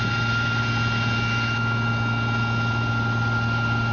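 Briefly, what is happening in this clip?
International DT466 turbo diesel of a digger derrick truck running with the PTO engaged, the hydraulic pump giving a steady whine that dips briefly a few times as the boom works.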